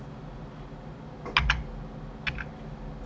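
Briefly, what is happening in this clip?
Computer keyboard keys pressed singly, a handful of separate keystrokes with pauses between them, as shortcut keys are typed.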